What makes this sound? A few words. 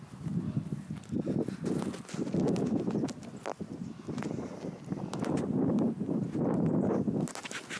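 footsteps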